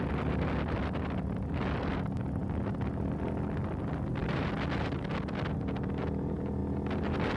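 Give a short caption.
Motorcycle engine running at a steady speed while riding, with heavy wind buffeting on the microphone that swells and fades in gusts.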